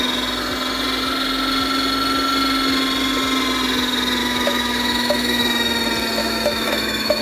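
Masteritsa KEM-03 electric meat grinder running with its juicer attachment while apples are pushed through it: a steady motor hum at one unchanging pitch. A few faint short ticks come in the second half.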